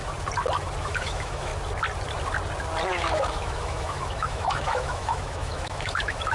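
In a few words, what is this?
water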